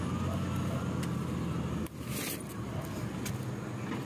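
Motor vehicle engine running steadily, with a brief scuff about two seconds in.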